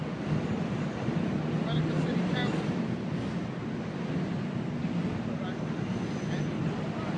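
Loud, steady street noise: an even rushing hiss of traffic and open air on a phone microphone. It cuts in abruptly about a third of half a second in, after a moment of silence.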